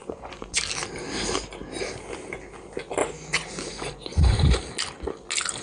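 Close-miked eating sounds: chewing, smacking and soft crunches while hot-smoked perch is picked apart by hand and eaten. Scattered small clicks throughout, with a louder low thump about four seconds in and another near the end.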